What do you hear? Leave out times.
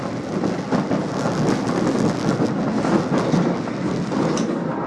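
Subway train running through a tunnel, with a steady rumble of wheels on rail and scattered rail clicks.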